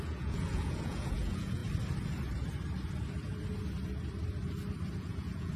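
Steady low rumbling background noise with a hiss over it, even throughout.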